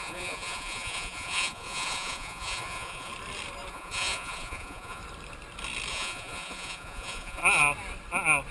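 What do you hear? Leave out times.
Boat at sea: water washing against the hull, with faint voices now and then.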